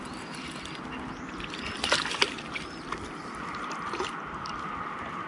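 Spinning rod and reel being worked as a hooked short-nosed tripodfish is reeled in to the rocks, with low handling rumble and two sharp clicks about two seconds in. The fish splashing at the surface near the end.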